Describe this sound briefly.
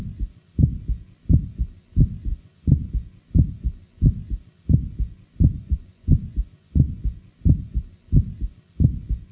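Heart sounds recorded through a stethoscope from a patient with mild aortic stenosis.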